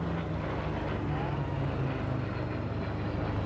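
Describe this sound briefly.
Supermarine Spitfire's V12 piston engine running steadily as the fighter flies a display pass overhead.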